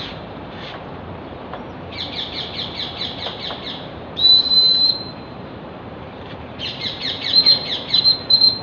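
High whistled calls: bursts of quick, falling chirps, several a second, then a long steady whistle about halfway through. Near the end come more chirps mixed with short whistled notes.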